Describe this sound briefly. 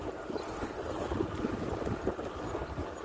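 Steady rushing of wind buffeting the microphone on a moving bicycle, with a flickering low rumble and no distinct events.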